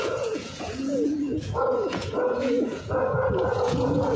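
Domestic pigeons cooing: a run of low coos, each sliding down in pitch, overlapping one another.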